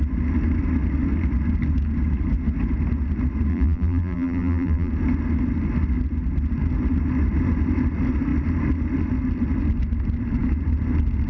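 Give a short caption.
Steady wind rush over the microphone and tyre rumble on asphalt, picked up by a camera mounted on a road bike's handlebars while riding.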